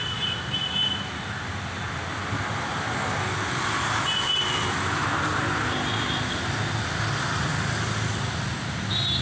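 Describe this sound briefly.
Road traffic running steadily on a city street.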